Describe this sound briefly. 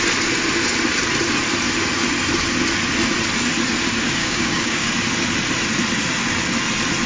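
Tap running into a washbasin, filling it with water.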